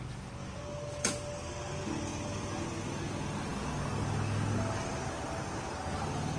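A low steady mechanical hum with people's voices murmuring underneath, and one sharp click about a second in.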